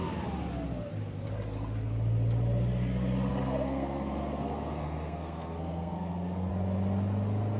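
A motor engine running steadily, louder about two seconds in and again near the end, with a falling whine near the start.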